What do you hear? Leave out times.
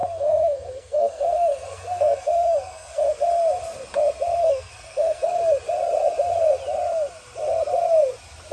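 Spotted doves of the Malaysian strain cooing, a steady run of short, repeated coos without a break.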